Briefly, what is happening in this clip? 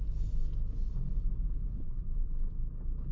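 Van driving across a grass field, heard from inside the cab: a steady low rumble of engine and tyres.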